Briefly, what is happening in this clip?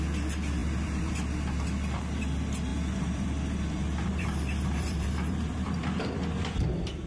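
Tata Hitachi EX215 hydraulic excavator's diesel engine running steadily under work.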